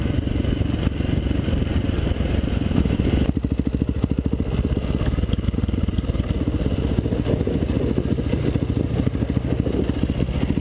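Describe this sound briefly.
Enduro motorcycle engine running on the move over a rough dirt trail, heard from a helmet-mounted camera.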